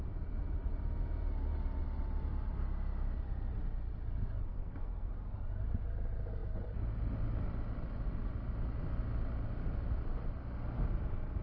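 Motorcycle riding along at road speed, heard from a helmet-mounted camera: a steady engine and road noise under heavy low wind rumble on the microphone.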